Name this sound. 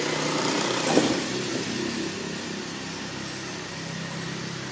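vehicle engine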